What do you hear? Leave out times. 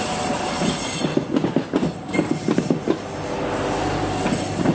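A KAI diesel commuter railcar passing close by, its wheels clicking in rhythmic runs over the rail joints.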